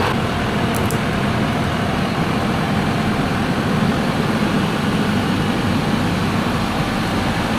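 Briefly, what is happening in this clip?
Mercedes-Benz Unimog UHE 5023's 5.1-litre four-cylinder OM 934 diesel running steadily without revving as the truck crawls over rough dirt. The sound shifts abruptly a few times as the shots change.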